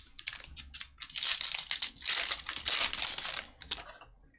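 Foil wrapper of a Topps Chrome card pack being torn open and crinkled, loudest a little past halfway and dying away near the end.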